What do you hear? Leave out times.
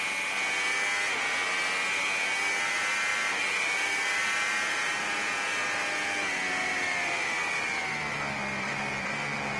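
Sport bike's engine at track speed, heard from the bike itself with a steady rush of wind.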